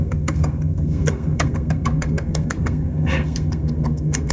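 Light, irregular clicking and scratching from a cat playing on a rug, several ticks a second, over a low steady hum.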